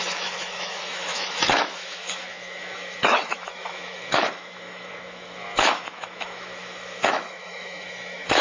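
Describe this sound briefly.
TNT Fireworks 'S.O.S.' consumer firework.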